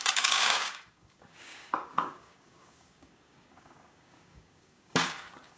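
Dry cat food rattling into a plastic food container for about a second, followed by a couple of light clicks. A sharp knock comes near the end, then a short call that falls in pitch.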